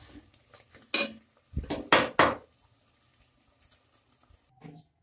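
Wooden spoon scraping and knocking against an aluminium cooking pot, with a few sharp knocks about one to two seconds in.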